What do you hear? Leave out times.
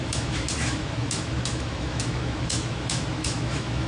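Irregular sharp taps of a marbling brush being knocked to spatter paint drops onto the size in a marbling tank for a stone pattern.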